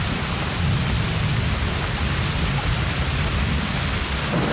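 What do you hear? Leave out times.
Steady rain hissing.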